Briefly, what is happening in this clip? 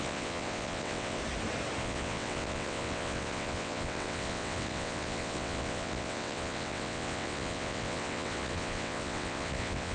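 Muddy river in flood rushing over and around rocks: a steady, full rush of water.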